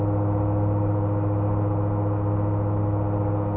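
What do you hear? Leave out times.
SeaRey amphibian's engine and pusher propeller droning steadily, heard from inside the open-cockpit cabin.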